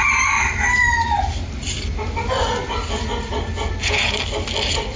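A rooster crowing once, a call of about a second and a half that falls away at its end, followed by soft, rapidly repeated clucking.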